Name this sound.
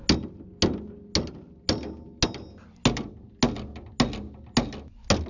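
hammer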